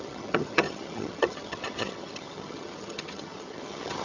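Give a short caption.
Claw hammer striking a wood chisel, chopping out a notch in a peeled log post.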